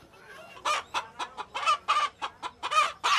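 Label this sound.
chicken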